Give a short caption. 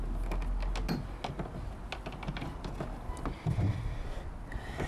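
Sonar transducer cable being fed and pulled through a hole in a plastic kayak deck: the cord rubbing and sliding, with many scattered knocks and clicks against the hull.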